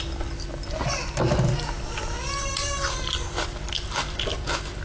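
Close-up chewing and mouth clicks of someone eating rice by hand, with a short louder low sound about one and a half seconds in. Midway, a young child's drawn-out wail rises and falls in pitch, faintly, behind the eating.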